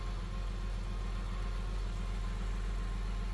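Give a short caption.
Porsche 996 Carrera 2's 3.4-litre water-cooled flat-six engine idling steadily.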